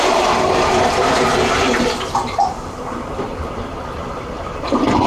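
Water poured from a wet/dry vacuum canister into a toilet bowl, gushing and splashing for about two seconds. The toilet then flushes by gravity, with a quieter rush of water draining from the bowl.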